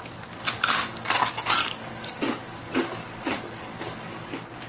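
Close-miked eating: chewing and crunching of crispy pata (deep-fried pork knuckle) and noodles, with about half a dozen short, irregular crunches and mouth smacks.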